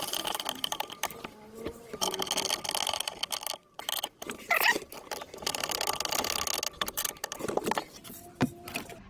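Rattling and scraping of a concealed metal cabinet hinge and a hand tool as a vanity cupboard door is fitted and adjusted, in bursts with short pauses and a few clicks. A brief squeak near the middle.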